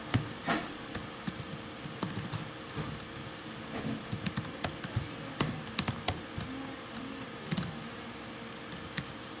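Computer keyboard being typed on slowly: scattered, irregular single keystrokes with uneven pauses between them.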